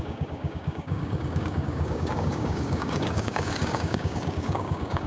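Motorcycle engine running at low revs, a rapid, even low pulsing over a steady hiss.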